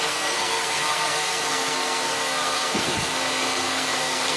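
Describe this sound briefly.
Industrial sewing machine's electric motor humming steadily with a hiss.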